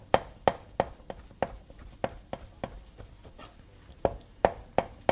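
Chef's knife chopping a thin egg omelette into strips on a plastic cutting board: sharp knocks of the blade on the board, about three a second, with a gap about two and a half seconds in before four more cuts.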